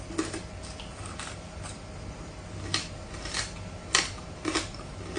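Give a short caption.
Someone biting and chewing a large, hard whole okra pod.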